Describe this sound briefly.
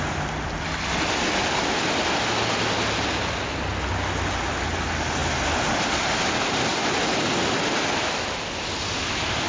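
Small waves breaking and washing up a pebble beach.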